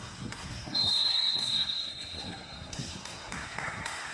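Basketball thumping on a court floor, a sharp thump at the start then more bounces, with a high steady squeal lasting about a second, starting about a second in.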